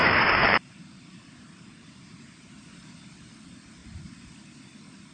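Loud roar of a large fireball going up. It cuts off suddenly about half a second in, leaving only a faint hiss and low rumble.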